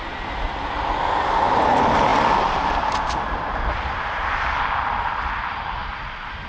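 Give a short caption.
Boeing 767's twin jet engines in reverse thrust just after touchdown: a rising whine as they spool up, a steady roar.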